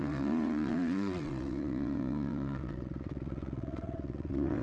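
Four-stroke dirt bike engine revving up and down under throttle, dropping about three seconds in to a slow, pulsing low-rev putter, then revving up again near the end.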